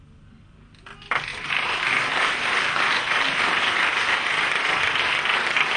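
Audience applauding, breaking out suddenly about a second in and then holding steady.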